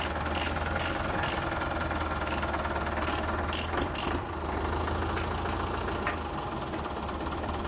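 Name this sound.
tractor engine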